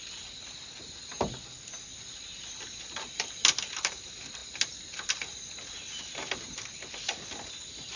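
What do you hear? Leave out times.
Crickets chirring steadily.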